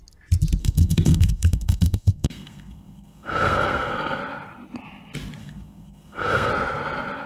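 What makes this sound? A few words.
keyboard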